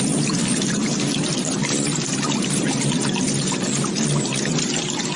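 Water from a small fountain jet splashing and trickling steadily, with many tiny droplet ticks.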